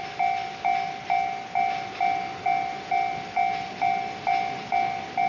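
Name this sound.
level crossing bell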